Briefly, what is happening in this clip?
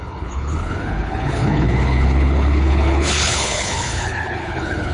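CNG Mack LEU front-loader garbage truck with a McNeilus body running.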